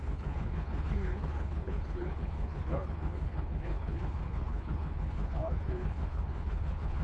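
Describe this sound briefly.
Small fishing boat's engine idling steadily, with a rapid, even low pulse.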